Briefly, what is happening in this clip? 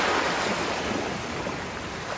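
Small waves breaking and washing up a sandy beach.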